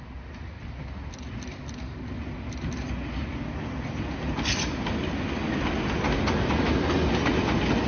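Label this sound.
train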